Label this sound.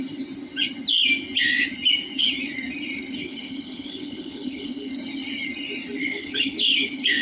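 bird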